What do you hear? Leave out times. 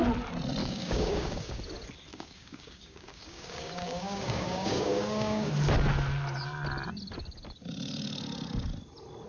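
A series of big-cat-like animal roars and growls, heard as separate calls of varying length with short pauses between them.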